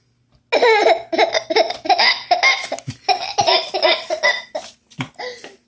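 Toddler laughing hard, a long run of belly laughs that starts about half a second in and dies away near the end.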